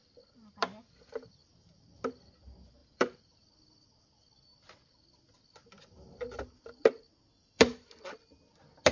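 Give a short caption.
Machete chopping into a bamboo pole.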